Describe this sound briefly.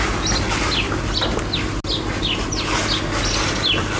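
Small birds chirping.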